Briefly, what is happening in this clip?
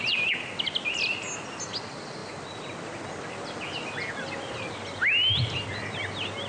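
Several small birds singing and calling, a busy mix of short chirps and whistles.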